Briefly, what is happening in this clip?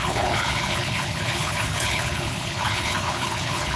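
A knife slicing the crisp skin off a roast duck on an aluminium tray gives a few faint clicks and scrapes, over a steady rushing noise that is the loudest thing throughout.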